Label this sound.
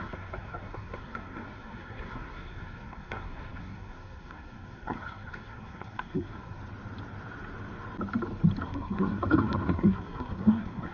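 kayak paddling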